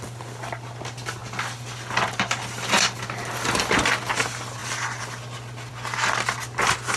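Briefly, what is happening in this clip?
Paper rustling and crinkling in short spells, with scattered light clicks and taps, from handling a spiral sketchbook and markers while drawing.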